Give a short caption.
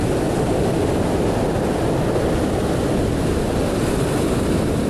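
Ocean surf breaking and washing over rocks and sand, a steady unbroken rush of waves.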